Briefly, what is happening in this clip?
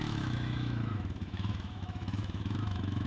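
Trail motorcycle engine running at low revs, the throttle opened and closed in short swells as the bike is ridden slowly through tight turns.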